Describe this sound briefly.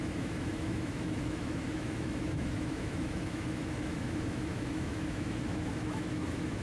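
Steady airliner cabin noise while taxiing in after landing: the jet engines at idle and the cabin ventilation, a constant hum under an even rushing hiss.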